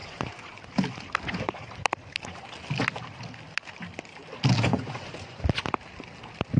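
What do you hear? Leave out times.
Water sloshing and lapping against a small outrigger fishing boat.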